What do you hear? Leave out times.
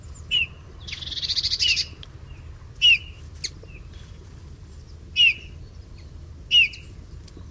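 Eurasian bullfinch calling.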